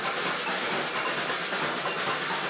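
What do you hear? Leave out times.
Loud, steady hubbub of a dense crowd, many voices talking at once with no clear words.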